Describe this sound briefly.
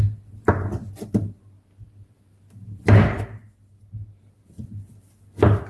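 Kitchen knife cutting a wheel of provola cheese into cubes on a wooden cutting board: irregular knocks of the blade against the board, some in quick runs, with a few short pauses.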